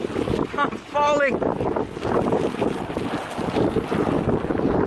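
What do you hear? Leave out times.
Footsteps crunching and scraping on ice-crusted snow, irregular and slipping, with wind on the microphone.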